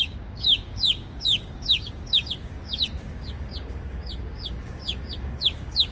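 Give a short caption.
Domestic chicks peeping.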